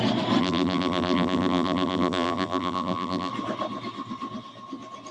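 Brother LX2500 sewing machine running a straight stitch through paper: a fast, even run of needle strokes over a steady motor hum. It slows and grows quieter over the last couple of seconds.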